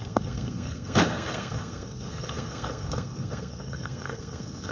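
Ripe tomatoes being set down inside a wire-mesh box trap as bait: a small click, then a louder knock a little over a second in, as they land on the trap's metal pressure plate. A steady high insect trill runs underneath.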